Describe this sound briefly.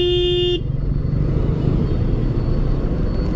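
Steady low rumble of a motorcycle ride in road traffic, engine and wind together.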